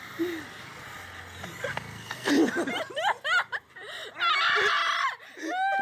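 People laughing hard in quick, high-pitched bursts after a shout, with a loud shriek about halfway through and a long high-pitched cry near the end.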